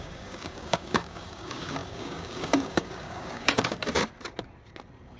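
Skateboard on a concrete ledge: sharp clacks of the board's tail and wheels striking the ledge and pavement over rolling noise, with a quick run of clacks about four seconds in.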